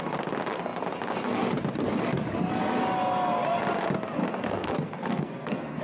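Aerial fireworks bursting overhead: a dense run of sharp bangs and crackles, with drawn-out whistle-like gliding tones now and then.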